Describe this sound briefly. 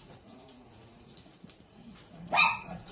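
Dog barking.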